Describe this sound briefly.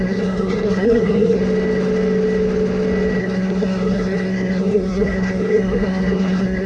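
John Deere 2038R compact tractor's three-cylinder diesel engine running steadily under load while pulling chain-harrow drags, a constant drone with a faint high whine that comes and goes.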